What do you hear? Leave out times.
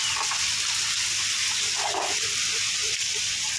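Hot water draining out of a pot of boiled eggs through a cloth and splattering steadily onto bare soil, with a few sharp knocks.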